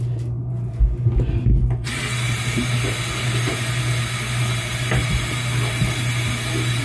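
A few dull knocks, then a bathroom tap turned on about one and a half seconds in, water running steadily into the sink, over a low steady hum.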